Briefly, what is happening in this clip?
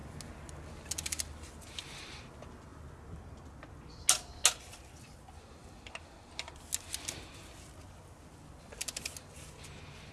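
Ratchet torque wrench clicking as injector flange bolts are tightened to torque. Short quick runs of ratchet clicks alternate with a few single sharper clicks.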